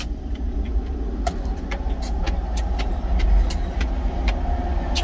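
Truck engine idling in the cab, a steady low rumble growing a little louder toward the end, kept running after high-speed driving because the engine is hot. Scattered small clicks and taps over it.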